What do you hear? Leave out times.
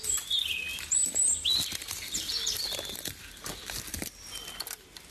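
Small birds chirping and whistling repeatedly over the crackle and snap of dry brush and twigs. Irregular sharp knocks and snaps come as a branch is trimmed with a hatchet.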